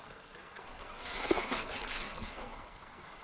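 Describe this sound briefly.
River water running steadily.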